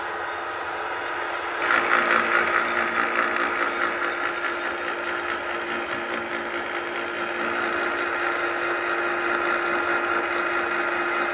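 Workshop machinery running steadily, a hum with a broad hiss over it that grows louder about one and a half seconds in.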